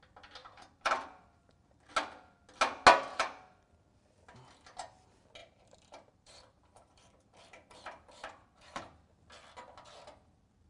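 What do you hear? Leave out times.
Hand ratchet with a 19 mm socket tightening bumper bracket bolts.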